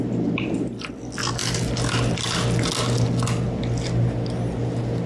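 Border collie chewing food, a run of short crunching clicks that come thickest from about one and a half seconds in.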